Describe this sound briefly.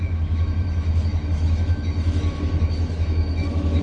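A single diesel locomotive drawing near, its engine a low rumble and its wheel noise on the rails growing louder. Its multi-tone air horn blows the grade-crossing signal: two long blasts, a short one and a final long one.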